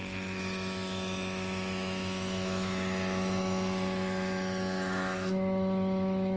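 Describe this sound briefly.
Planer thicknesser running for overhand planing, its motor and cutter block giving a steady hum.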